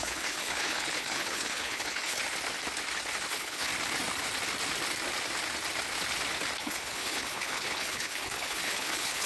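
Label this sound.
rain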